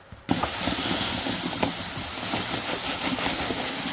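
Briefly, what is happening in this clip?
Dry rice husks poured from a sack into a woven bamboo basket.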